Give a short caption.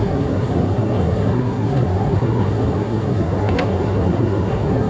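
Steady low rumble of a long escalator running in an underground metro station, heard while riding it.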